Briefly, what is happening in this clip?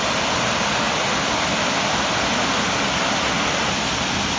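Waterfall and creek water rushing.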